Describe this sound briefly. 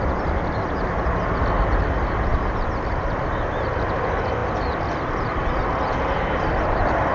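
Boeing 777-200LR's GE90 jet engines running at low taxi thrust as the airliner turns onto and lines up on the runway: a steady jet rush, with a few low gusty swells.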